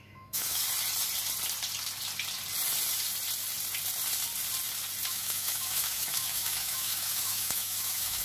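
Chopped onions sizzling in hot oil in a kadai, starting suddenly about half a second in and then frying steadily.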